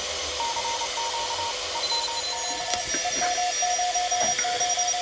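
Morse code (CW) signals received on a modified Pixie 2 QRP transceiver on the 30 m band, played through a small speaker over steady band hiss. A keyed beeping tone starts about half a second in, and a lower-pitched second signal takes over about two and a half seconds in.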